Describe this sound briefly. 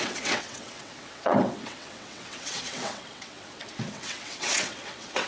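Gloved hands handling sprouted onions and a plastic plant pot of soil: irregular rustling and light knocks.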